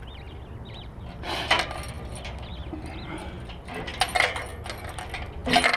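Keys jingling and a padlock clinking against a metal gate as it is unlocked: several sharp metallic clinks, the loudest cluster near the end, then the sound cuts off suddenly.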